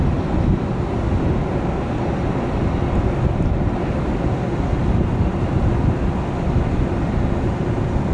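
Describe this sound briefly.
Boeing 737-800's CFM56 jet engines heard from a distance on final approach.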